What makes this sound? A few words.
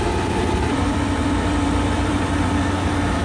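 machine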